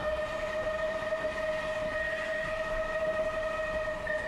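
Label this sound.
train whistle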